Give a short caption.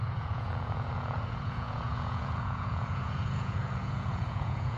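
P-51 Mustang's Merlin V-12 engine running at low power as the fighter lands and rolls out on grass.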